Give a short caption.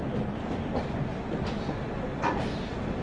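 Farakka Express coaches rolling out of Lucknow station, heard from an open coach door: a steady rumble of wheels on rail with sharp clacks as they cross joints and points.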